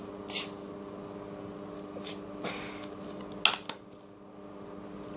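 A plastic squeeze bottle of mayonnaise being pressed, giving a few short squirting, sputtering sounds, with one sharp click a little past halfway. A steady hum runs underneath.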